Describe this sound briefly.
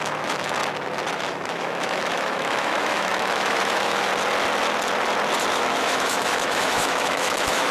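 Vehicle engine running on the road with wind rushing over the microphone.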